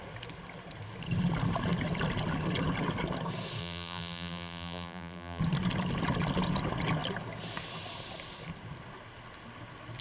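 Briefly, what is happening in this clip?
Scuba regulator breathing underwater.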